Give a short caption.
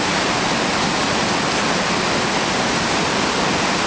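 Whitewater rapids rushing steadily over and around boulders: an even, unbroken noise of churning water.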